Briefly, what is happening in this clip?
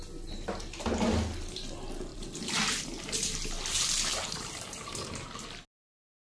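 Tap water running from a chrome faucet into a ceramic bathroom sink.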